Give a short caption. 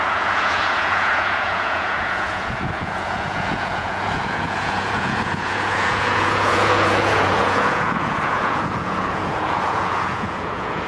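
Road traffic on the bypass.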